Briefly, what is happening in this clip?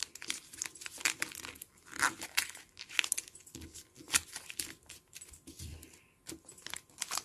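Thin colored origami paper crinkling and rustling in soft, irregular crackles as fingers crease the folds and tuck the inner flaps of a multi-sheet paper top inward.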